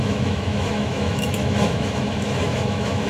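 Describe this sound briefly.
Steady mechanical hum of a room appliance such as a fan or air conditioner, unchanging throughout, with a few faint clinks of a steel spoon and fork against a stainless steel pot.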